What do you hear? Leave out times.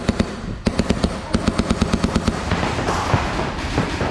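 Rapid-fire airsoft gunfire.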